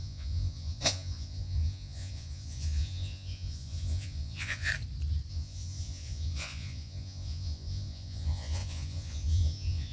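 Boiled balut duck eggs being peeled by hand: scattered clicks and crackles of eggshell cracking and tearing away, the sharpest click about half a second in. A steady low rumble runs underneath.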